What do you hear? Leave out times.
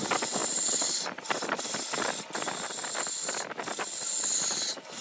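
Hand-held turning tool cutting into a large ebony root spinning on a wood lathe.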